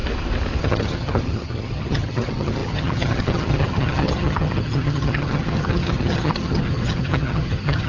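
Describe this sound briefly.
Mountain bike descending a rough, rocky downhill track: tyres clattering over rocks and the bike rattling, with wind buffeting the microphone.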